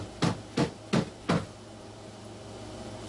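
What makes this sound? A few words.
knocking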